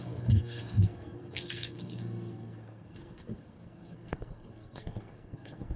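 Wet-towel cleaning of a plastic kayak: a couple of low thumps, a short burst of running water about two seconds in, then scattered small drips, clicks and rubbing, with a louder knock near the end.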